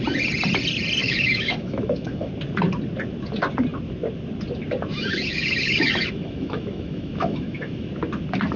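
Fishing reel whirring in two bursts of about a second and a half each, some five seconds apart, while a hooked flathead is played on a bent rod. Light knocks and a steady low rumble sit underneath.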